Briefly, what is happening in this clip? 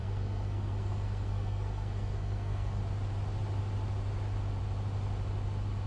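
Cessna 172's engine and propeller drone in cruise flight, a steady hum.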